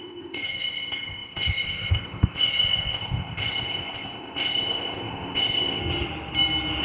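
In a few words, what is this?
crossing bell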